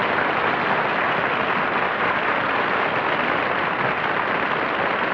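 Studio audience applauding steadily, heard through the narrow, muffled sound of an old television recording.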